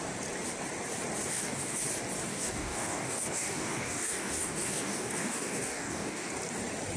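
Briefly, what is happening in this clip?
Steady rushing of a fast river, with short gritty scrapes of wet sand as a hand digs into it.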